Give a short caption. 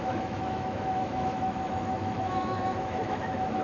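EF63 electric locomotive moving slowly toward the listener, a steady train running noise with a constant high hum over it.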